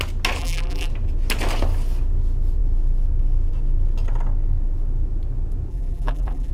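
Hands handling paper and chipboard on a cutting mat: scattered light taps and clicks and a couple of short paper rustles, over a steady low hum.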